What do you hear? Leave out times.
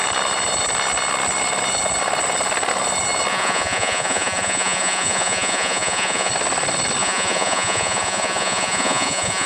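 Aérospatiale SA.318C Alouette II helicopter hovering low and setting down. Its Turbomeca Astazou turboshaft gives a steady high whine over the dense, even rotor noise.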